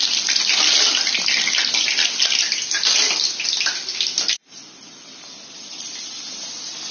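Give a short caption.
Hot oil sizzling steadily as boondi batter drops deep-fry in an iron kadai, with a few sharp metal clinks of the ladle and strainer against the pan.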